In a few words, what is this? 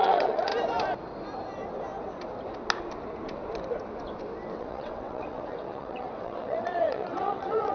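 crowd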